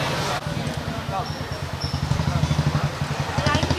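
A vehicle engine idling nearby, a low rapid pulse that grows plainer after the first second. Voices are faint in the background.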